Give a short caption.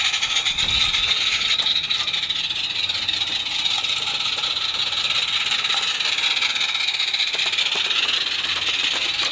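Live-steam 16mm-scale garden railway locomotive running on 32mm gauge track: a steady hiss of steam with the rattle of the loco and wagon over the rails.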